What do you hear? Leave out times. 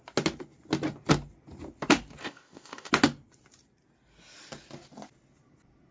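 Handling noises from working with plants and pots.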